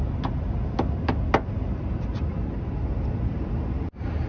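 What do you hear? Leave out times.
Rubber edge-guard trim being pressed and tapped onto a car door's edge.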